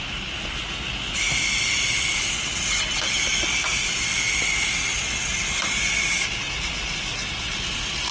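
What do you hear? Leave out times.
Hobby servo motors of a small wheeled robot whining as they drive it, running in stop-and-start spells.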